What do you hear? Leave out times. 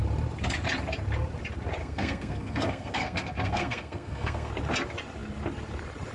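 Diesel engine of a JCB 3DX backhoe loader running steadily under load, with repeated clattering knocks of broken stone scraped and tumbled by the backhoe bucket.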